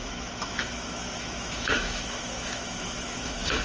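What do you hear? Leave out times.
Chef's knife cutting a green bell pepper on a plastic cutting board: a few light taps.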